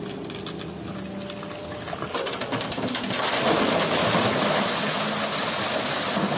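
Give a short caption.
Hitachi hydraulic excavator's diesel engine running, rising to a louder, rougher note under load as the arm digs and swings, with river stones scraping and clattering in the bucket.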